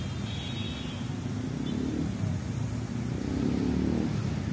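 City street traffic, with a motor vehicle passing that is loudest about three and a half seconds in.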